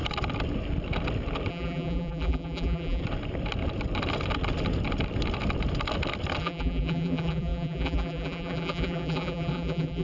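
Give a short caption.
Mountain bike descending a dirt trail, heard from a camera riding on the bike.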